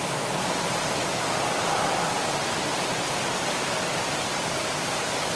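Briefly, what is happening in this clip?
Steady rushing noise of flowing water in a penguin pool.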